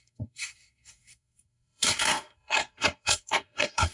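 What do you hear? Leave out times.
Clicks and light knocks from a rod-building thread wrapper as thread is wound onto a wooden dowel: a few faint ticks.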